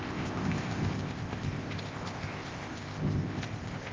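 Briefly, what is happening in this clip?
Rain falling steadily during a thunderstorm, with low thunder rumbling through it.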